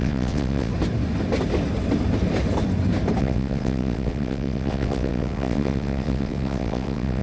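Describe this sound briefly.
Nilgiri Mountain Railway train running steadily, a constant rumble with wheels clacking over the rail joints, heard from inside a carriage.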